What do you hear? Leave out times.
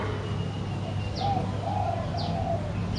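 Birds calling: a dove cooing softly in a low wavering phrase.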